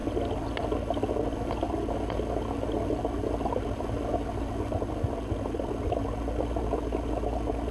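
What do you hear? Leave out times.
Muffled underwater ambience picked up by a submerged camera: a steady dull hiss with scattered sharp ticks.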